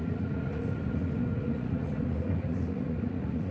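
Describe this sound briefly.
A tram running, heard from inside the passenger car: a steady rumble of wheels on rail with a faint motor whine that slowly shifts in pitch.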